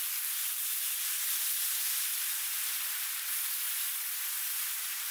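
Thin slices of raw meat sizzling in a hot ridged grill pan: a steady, even hiss.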